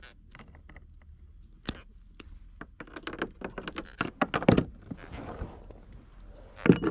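Fishing pliers clicking and snapping on a caught fish's spines while the fish is handled over a plastic kayak deck, in a run of irregular small clicks and knocks that thickens midway, with a louder rattling burst near the end.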